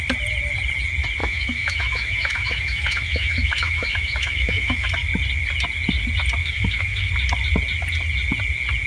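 Night chorus of crickets and other insects: a steady high trill with a pulsing higher chirr above it. Scattered light clicks and a low rumble sit underneath.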